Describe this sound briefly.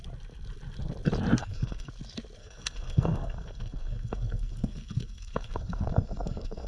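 Underwater sound through a camera housing: a low rumble of water movement with many sharp clicks and knocks.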